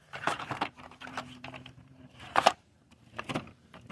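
Rummaging through a box of car parts: irregular knocks, clicks and rattles as parts and boxes are shifted, with the loudest knock about two and a half seconds in.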